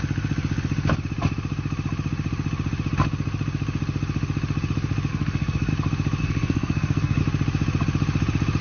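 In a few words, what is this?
motorcycle engine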